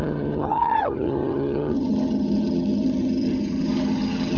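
Ducati Panigale V4 R WorldSBK superbike's 998 cc V4 engine under hard acceleration, its pitch climbing slowly. About two seconds in, the sound switches to the bike running steadily at low speed.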